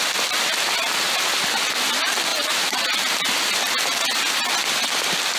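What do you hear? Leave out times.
Rain falling steadily, an even hiss with scattered clicks of single drops.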